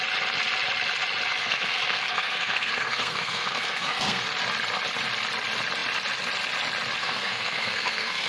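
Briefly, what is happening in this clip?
Raw bone-in chicken pieces sizzling in hot oil with whole spices in a pressure-cooker pot.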